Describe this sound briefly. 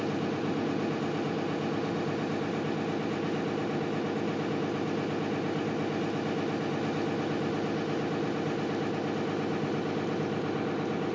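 Boat engine running steadily at an even pitch.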